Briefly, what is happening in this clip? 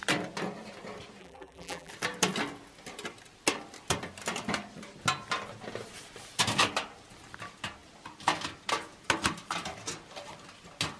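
Thin titanium sheet panels of a folding camp stove clicking and clattering as they are handled and slotted together, an irregular run of sharp metallic knocks, some with a short ring.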